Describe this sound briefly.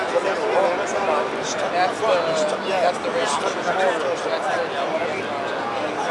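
Indistinct voices talking steadily, too blurred for any words to be made out.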